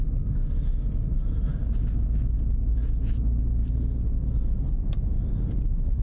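Car driving off and running along the road, heard from inside the cabin: a steady low engine and road rumble, with a single faint click near the end.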